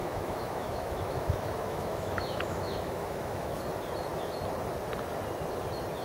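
Steady distant rumble of outdoor background noise, with small birds chirping over it in short high notes, two louder chirps a little under halfway through.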